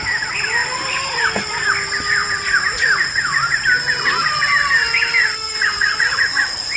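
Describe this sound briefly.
Chickens calling: quick runs of chirps and clucks, over a steady high whine.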